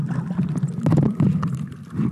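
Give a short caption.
Underwater sound heard through a camera held in the sea: a steady low rumble of moving water with scattered clicks and knocks.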